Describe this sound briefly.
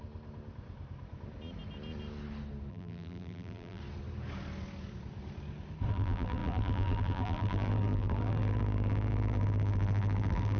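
Motorcycle engine running under way, heard from an onboard camera.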